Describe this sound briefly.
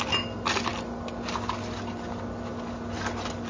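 Aluminium foil and a cooked banana-leaf wrapping crinkling and rustling in irregular bursts as a hand peels them open.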